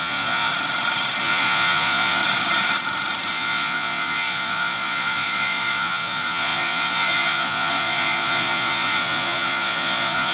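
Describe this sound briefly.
Home-built Gingery milling machine taking a cut across an aluminium work table.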